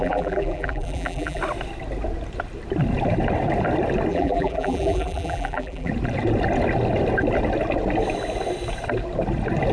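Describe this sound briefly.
Scuba regulator breathing underwater: a short hiss of air through the demand valve on each inhalation.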